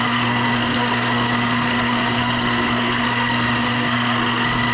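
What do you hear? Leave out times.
Sailrite 111 industrial compound-feed sewing machine running steadily at full speed to wind a bobbin: an even motor hum and whine, with a few light clicks.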